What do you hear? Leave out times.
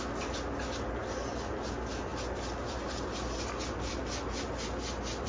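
Bamboo toothbrush bristles scrubbing shampoo lather through a chihuahua's wet fur, a steady run of quick, even scratching strokes.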